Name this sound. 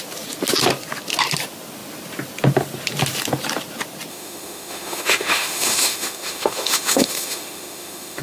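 packaging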